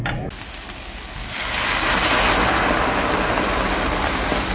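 Kelp and vegetable stock sizzling and bubbling in a hot pot of stir-fried bulgogi and vegetables. It is a steady hiss that starts suddenly about half a second in and grows louder a second later.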